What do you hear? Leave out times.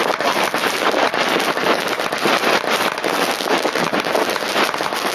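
Fireworks and firecrackers going off in a dense, continuous barrage of crackling bangs, with a few short high whistles.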